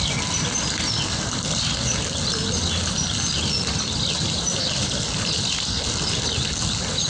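Outdoor ambience: small birds chirping and twittering faintly throughout, over a steady low background rumble.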